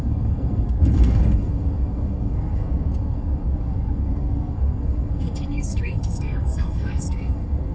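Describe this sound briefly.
Steady low road and engine rumble inside a pickup truck's cabin while driving.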